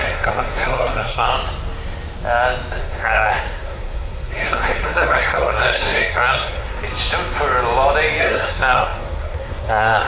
Jacksons Ln, Scarborough, UK - gold cup 2022 ... sidecar practice ...
the steve henshaw gold cup 2022 ... sidecar practice ... dpa 4060s on t-bar on tripod to zoom f6 ...